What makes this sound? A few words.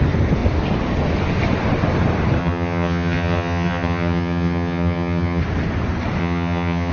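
ocean waves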